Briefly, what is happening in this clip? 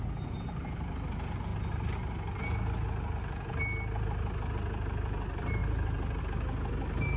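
Mahindra 4x4 jeep's diesel engine running with a steady low rumble.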